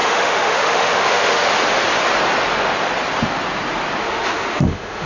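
Surf washing onto a sandy beach as a steady hiss that thins out about halfway through, then two short loud thumps near the end.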